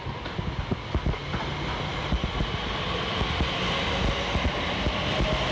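Class 345 Aventra electric train pulling away from the platform and passing close by, with irregular wheel clatter over the track. The noise grows louder and a whine rises in pitch as the train gathers speed.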